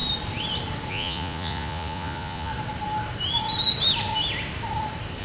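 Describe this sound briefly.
Wild birds calling in forest: scattered quick chirps and rising and falling notes, over a steady high-pitched hum.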